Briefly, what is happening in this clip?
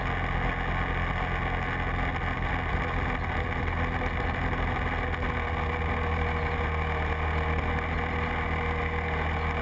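Quad (ATV) engine running steadily while riding along a dirt track.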